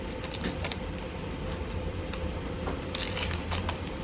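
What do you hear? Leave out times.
Packing tape being peeled off a rolled, wrapped canvas, in scattered short rips and crinkles of the wrapping, over a faint steady hum.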